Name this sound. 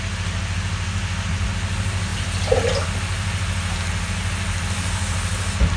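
water tap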